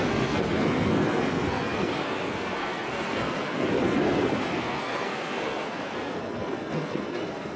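Storm surf in a strong wind, washing over a sloping concrete shore and breaking against a concrete seawall. It is a steady rush of churning water, with a bigger surge about halfway through.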